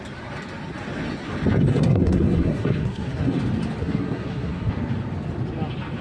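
Ashok Leyland tipper truck running while its tipping body rises and the load of red soil slides out. A loud, deep rush starts about one and a half seconds in, lasts about a second, then eases back to a steady lower rumble.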